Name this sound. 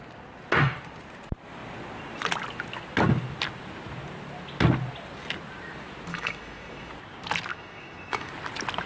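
knife chopping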